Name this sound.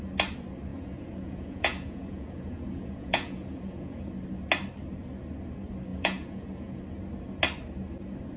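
metronome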